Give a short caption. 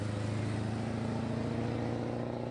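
Scania 142's V8 diesel engine pulling a fully loaded log truck and trailer, its note rising slowly under load as the truck accelerates.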